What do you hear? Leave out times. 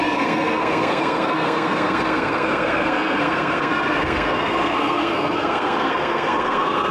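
O gauge model diesel railcar pulling out of the station and running away along the track.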